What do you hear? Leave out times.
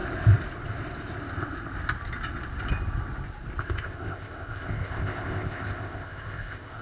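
A mountain bike being pulled off a packed uplift bike rack and wheeled away: scattered metallic clicks and rattles of frames, brakes and handlebars knocking together.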